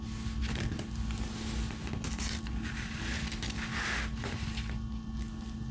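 Light clicks and taps of a diamond-painting drill pen picking up and setting resin drills on the canvas, with a crinkling rustle about two and a half to three and a half seconds in.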